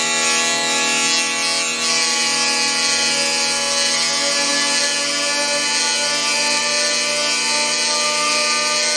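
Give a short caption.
Amplified hurdy-gurdy holding a dense drone: many steady tones sounding together.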